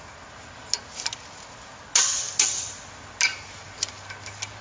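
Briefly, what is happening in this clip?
Torque wrench ratcheting on the steel coupling bolts of a vertical multistage pump's shaft coupling as they are torqued down. It gives irregular sharp clicks, with a few much louder clicks standing out.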